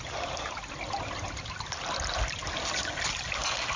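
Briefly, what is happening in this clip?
Small shallow creek trickling over rocks, with irregular footsteps and knocks on wet stones and gravel as someone walks along the creek bed.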